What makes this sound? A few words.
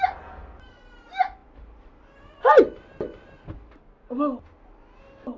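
man groaning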